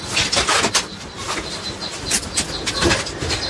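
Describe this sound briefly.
Knocks and clicks from a large flat-screen TV's plastic back being handled and lifted.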